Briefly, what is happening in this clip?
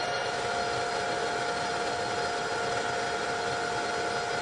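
Metal lathe turning a steel bar: a steady mechanical whine that holds one pitch, with no break.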